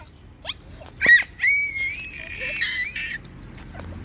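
A toddler's high-pitched squeals of delight: a short, sharp squeal a little over a second in, then a longer held squeal of about two seconds.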